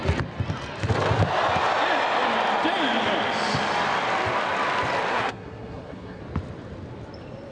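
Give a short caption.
Arena crowd cheering in three loud surges, with quieter stretches between in which a basketball bounces on the court.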